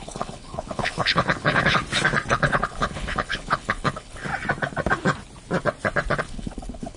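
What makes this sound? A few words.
duck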